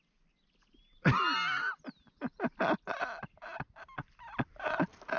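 An excited human shout, then a string of short, uneven vocal bursts.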